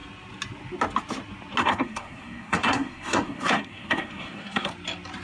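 3D-printed plastic parts of a droid body being handled: irregular clicks, taps and short scrapes as the round shoulder plate and its pin are turned and seated in the printed body. The loudest knock comes about two-thirds of the way through.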